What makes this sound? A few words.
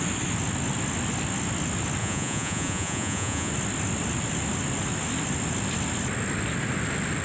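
insects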